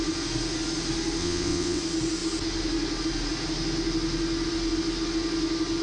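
Monarch M2XC-RS3.2DF circular knitting machine running at speed: a steady mechanical running noise with a strong, even hum and no change in pace.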